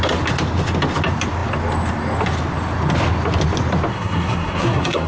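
Scattered small clicks and knocks of hands working metal and plastic parts around the bonnet catch in a car's front slam panel, with a sharper knock about half a second in and another near the end.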